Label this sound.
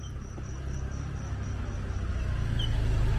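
insect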